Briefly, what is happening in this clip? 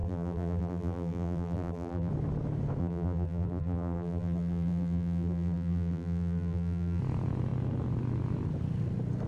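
Motorcycle engine running on the move, its pitch rising and falling with the throttle.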